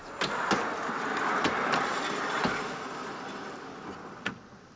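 Truck camper's folding tent room being moved by hand: a sliding, rubbing noise that starts about half a second in and fades after about three and a half seconds, with several sharp knocks along the way and one more near the end.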